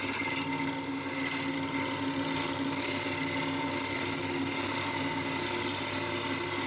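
A gouge turning the outside of a box elder bowl blank on a wood lathe running at 1000 rpm: a steady noise of shavings being cut away, with a steady machine hum underneath.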